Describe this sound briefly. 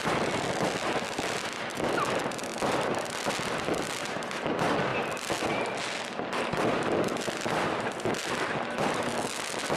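Many fireworks and firecrackers going off at once: a dense, unbroken crackle of bangs with no pauses.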